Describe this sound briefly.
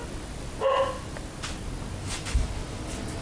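A dog barking.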